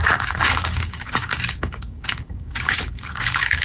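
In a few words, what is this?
keys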